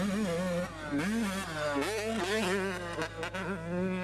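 Yamaha YZ125's 125cc single-cylinder two-stroke engine with a Pro Circuit exhaust, revving hard, its pitch rising and falling again and again with the throttle.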